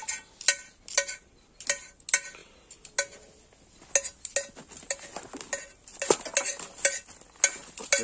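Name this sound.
cooking pot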